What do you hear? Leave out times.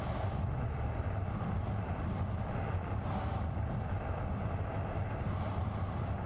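Steady wind rush and road noise on a camera mounted on a moving Kawasaki Ninja 1000SX, with the bike's inline-four engine running steadily under it.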